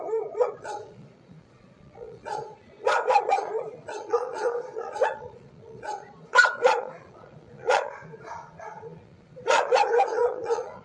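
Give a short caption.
Dogs barking in a shelter kennel block, many sharp barks overlapping in long runs, with short lulls between the runs.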